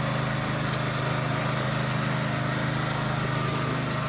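Small fishing boat's engine running steadily at an even speed, a constant low hum with a fast rhythm.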